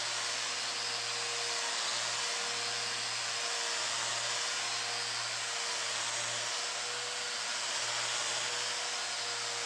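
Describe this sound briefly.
Electric angle grinder running steadily with a 1500-grit resin diamond polishing pad, dry-polishing a marble floor without water, with a steady whine over the noise of the pad on the stone.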